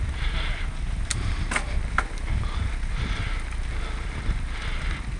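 Mountain bike riding over a dirt trail, heard from a camera carried on the ride: a steady low rumble of wind and trail vibration, with a few sharp rattling clicks from the bike about one to two seconds in.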